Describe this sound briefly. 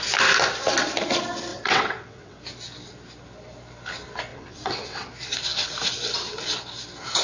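Kitchen handling noise from gloved hands working at a counter: irregular bursts of plastic crinkling and rustling with sharp taps and knocks, over a faint steady low hum.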